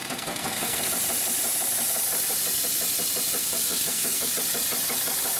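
Small live steam engine running with a steady rhythmic beat. About half a second in, the boiler's steam blower is opened and a steady high hiss of steam comes on and holds: the blower jet drawing up the draft on the coal fire.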